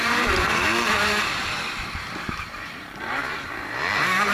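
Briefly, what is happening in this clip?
Motocross bike engine revving hard and dropping back again and again as it is ridden round the track at race pace, heard from a camera mounted on the bike.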